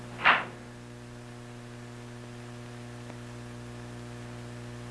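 Steady low electrical hum with a buzzy edge. About half a second in there is one short crisp snap, the stiff X-ray film sheet being put up on the lightbox viewer.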